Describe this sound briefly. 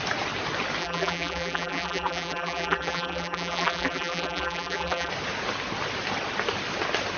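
Steady hiss of water in the forest, with scattered light ticks and drips throughout.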